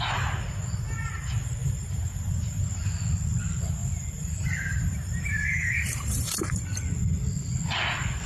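Outdoor ambience: a steady low rumble and a thin, steady high drone, with a brief chirp about four and a half seconds in. A sharp click about six seconds in is the loudest sound, and rustling steps begin near the end.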